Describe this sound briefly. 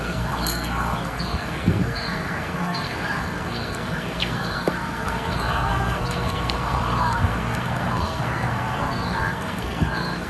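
Outdoor background.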